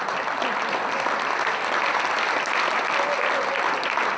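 Audience applauding, a dense patter of many hands with individual sharp claps standing out through the second half.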